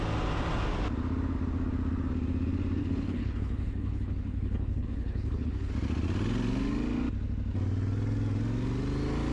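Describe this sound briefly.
Yamaha Tenere 700's parallel-twin engine starting and running at idle to warm up before an oil change, with a few short throttle blips that rise and fall in pitch.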